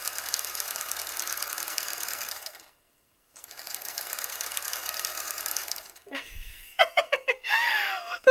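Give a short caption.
Sewing machine stitching steadily during free-motion quilting, the quilt being moved by hand under the needle.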